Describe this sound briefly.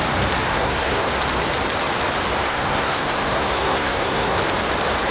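Steady rain falling: a dense, even hiss of many fine drops pattering.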